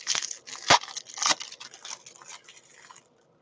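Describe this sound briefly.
Foil trading-card pack wrappers being torn open and crumpled by hand, with cards handled and stacked.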